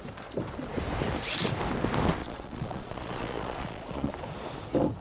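Wind and sea noise on an open fishing boat, with scattered small knocks and rustles of handling as a hooked fish is worked free of the lure. A short, loud hiss about one and a half seconds in, and another brief burst near the end.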